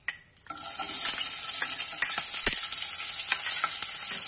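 Thinly sliced onions tipped into hot refined oil in a kadai, the oil starting to sizzle within the first second and then frying steadily, with a few scattered clicks.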